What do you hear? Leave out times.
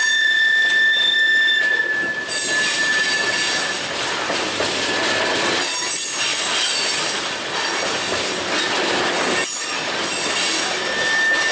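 Freight train tank cars rolling slowly through a curve, their steel wheels squealing in several high, shifting tones over the rumble of the wheels on the rails.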